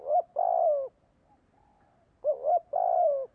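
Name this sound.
dove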